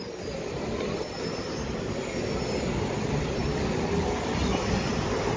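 Steady street noise of road traffic, a rumble that slowly grows louder.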